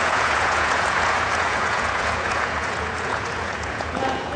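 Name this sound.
crowd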